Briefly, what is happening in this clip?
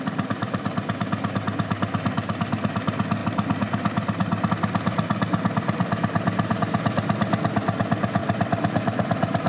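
1937 Lanz Bulldog Model N tractor's single-cylinder two-stroke hot-bulb engine running as the tractor drives along, with a steady, rapid beat of separate firing pulses.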